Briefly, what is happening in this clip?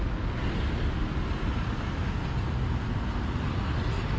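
Street traffic.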